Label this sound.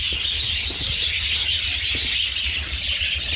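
birds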